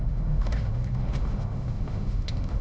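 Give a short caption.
Wet clay squelching and slapping under a potter's hands as a tall vessel is thrown on a turning wheel, over a steady low rumble.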